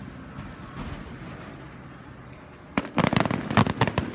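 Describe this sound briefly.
Aerial fireworks shells bursting in irregular volleys of sharp booms, with rumbling echoes in between.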